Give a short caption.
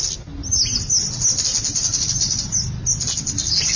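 Recorded lure call of the cit kemade (scarlet-headed flowerpecker).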